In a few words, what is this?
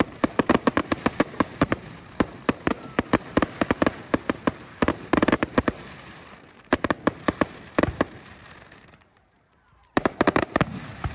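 fireworks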